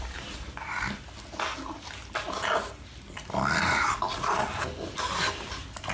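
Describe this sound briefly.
A small black-and-white dog grunting and growling in short, irregular bursts as it wriggles on its back on carpeted stairs.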